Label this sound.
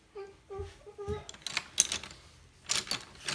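colored pencil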